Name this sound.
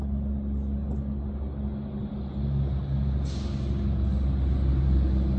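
locomotive engine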